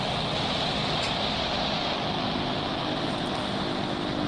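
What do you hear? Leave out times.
Embraer Legacy 650 business jet on approach, its engines a steady hissing whine that slowly fades.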